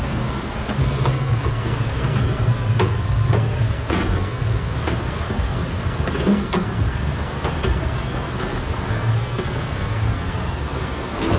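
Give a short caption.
Scattered clicks and knocks of plastic and metal from hands working a pickup's inner door carrier panel loose inside the door shell, over a steady low hum.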